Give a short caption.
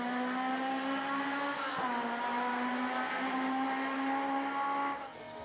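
Škoda Felicia hill-climb race car engine at full throttle.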